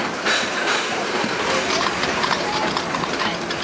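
Interior running noise of a Westinghouse R68 subway car moving through a tunnel: a steady loud rumble with an irregular clatter of wheels over rail joints.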